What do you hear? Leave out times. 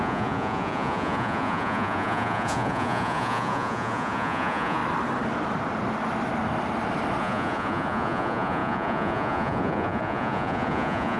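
Steady engine noise of taxiing airliners, a rumble with a faint whine, blended with road traffic noise.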